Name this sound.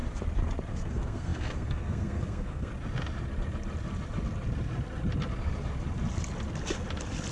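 wind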